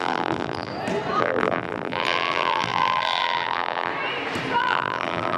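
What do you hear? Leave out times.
Volleyball rally in a gym.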